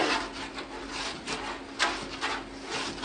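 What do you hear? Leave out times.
Irregular scraping and rubbing as pull-pull cable wire is pushed through the inside of a model airplane fuselage, rubbing against the structure in short strokes.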